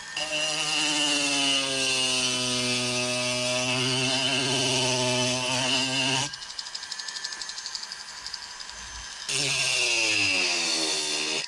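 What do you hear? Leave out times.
A rotary power-carving tool grinding wood in three bursts.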